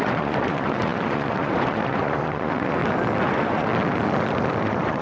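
Steady wind noise buffeting the microphone of a moving motorcycle, with the small motorcycle engines running underneath.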